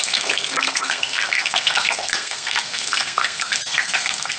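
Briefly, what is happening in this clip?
Gram-flour-battered pumpkin blossoms deep-frying in hot oil over a medium flame.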